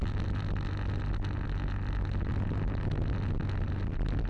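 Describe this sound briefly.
A motor vehicle's engine running on the move, heard from on board, with wind and road noise. Its pitch drifts up and down with the throttle.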